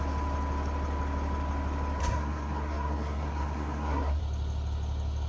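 Peterbilt 389 semi truck's diesel engine running with a steady low hum. A steady high-pitched tone sounds over it and cuts off abruptly about four seconds in, and there is a single click about two seconds in.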